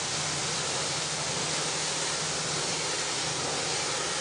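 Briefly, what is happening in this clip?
High-pressure washer spray blasting water against a combine harvester.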